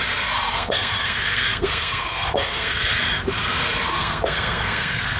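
383 Mopar big-block's crankshaft being turned over by hand with a ratchet, with the first piston and rod fitted: a repeated swishing drag, about one stroke a second, with a sharp click of the ratchet between strokes.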